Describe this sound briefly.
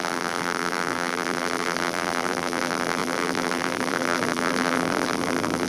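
Steady rushing noise, like running water, throughout.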